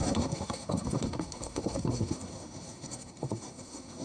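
Newspaper being handled close to the microphone: an irregular run of paper crackles and taps during the first two seconds or so, then one more about three and a half seconds in.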